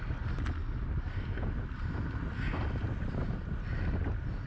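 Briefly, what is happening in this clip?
Wind buffeting the microphone of an action camera on a moving road bike: a steady low rumble.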